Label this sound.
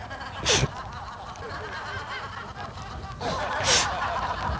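human voice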